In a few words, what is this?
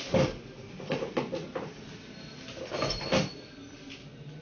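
computer case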